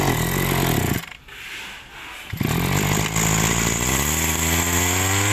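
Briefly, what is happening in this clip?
Small 21cc two-stroke Makita brush-cutter engine running at idle. It cuts out briefly early on.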